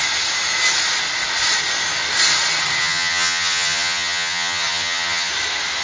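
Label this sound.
machine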